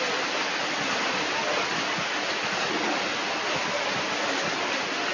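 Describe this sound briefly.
Steady rushing of water, an even hiss with no rhythm, with a few faint ticks and knocks now and then.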